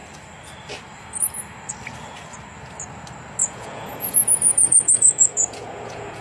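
Very high-pitched chirps from a striped squirrel: a few single chirps, then, about three and a half seconds in, a fast run of about six chirps a second that falls steadily in pitch for about two seconds.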